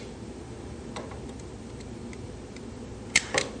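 Bostitch plier stapler snapping staples through leather seam allowance: one sharp click at the start, a few faint ticks, then two or three sharp clicks close together near the end.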